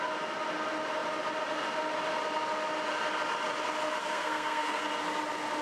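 BNSF diesel freight locomotive passing just below, then a string of empty coal hopper cars rolling by. A steady rumble of wheels on rail with several held tones running through it.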